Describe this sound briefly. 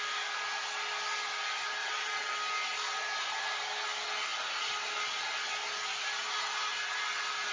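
John Frieda Salon Style 1.5-inch hot air brush running without a break: a constant blowing hiss with a faint steady whine through it.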